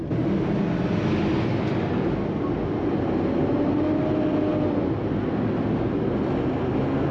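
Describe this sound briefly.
Inside a Peterbilt semi-truck's cab while driving.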